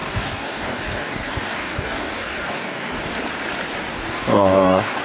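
Fast, choppy river water rushing steadily. Near the end, a brief low voice sound, a steady hum of about half a second.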